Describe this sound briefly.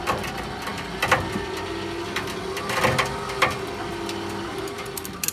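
Ratchet tie-down strap being cranked tight over a wheel on a car trailer: the ratchet gives scattered sharp clicks and clacks.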